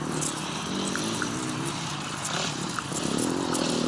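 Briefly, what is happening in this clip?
Outdoor background with a distant engine running, its pitch wavering up and down, and a few light handling knocks.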